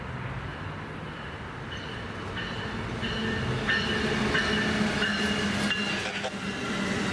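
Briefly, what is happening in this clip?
A train running past.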